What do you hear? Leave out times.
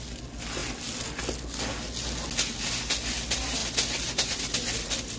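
Disposable plastic gloves crinkling and panko breadcrumbs rustling as rice balls are rolled and patted in a metal tray of crumbs, in irregular small rustles and clicks.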